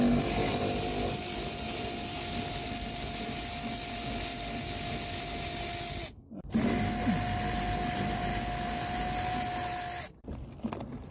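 Cordless electric ratchet running with a steady whine, spinning out a seat-track bolt. It runs in two long spells of about six and four seconds, with a brief stop between them.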